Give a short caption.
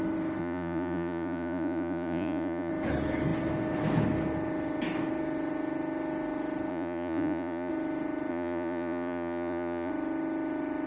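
Hydraulic silage-corn bagging machine running with a steady hum of several pitched tones from its motors.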